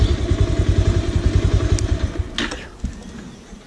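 Bajaj Pulsar 180's single-cylinder four-stroke engine idling with a rapid low pulse, then shut off with a click about two and a half seconds in, its running fading away.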